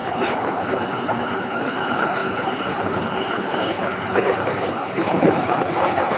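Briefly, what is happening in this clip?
Saikyō Line E233-7000 series commuter train heard from inside a motor car while running: a steady rumble of wheels on the rails with light clatter, and a few faint steady tones over it.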